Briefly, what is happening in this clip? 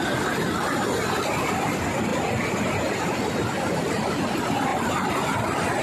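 Shallow river water rushing over rocks in rapids.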